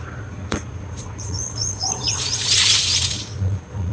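A rustling, shivering hiss that swells and fades in the second half, the sound of a peacock shaking its fanned train feathers as it displays, with a small bird chirping a quick run of about eight short high notes over it. A single sharp click comes early on.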